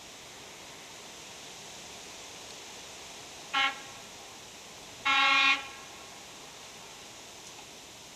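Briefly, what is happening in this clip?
Horn of a diesel passenger railcar sounding two blasts.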